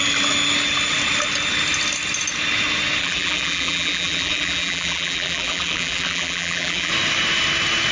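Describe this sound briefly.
Electric hand mixer running steadily, its beaters whipping egg whites to a froth in a stainless steel bowl; the motor's hum creeps slowly up in pitch.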